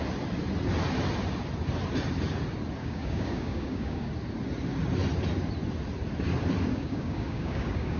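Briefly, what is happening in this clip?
Freight train rolling past: a steady rumble of steel wheels on rail.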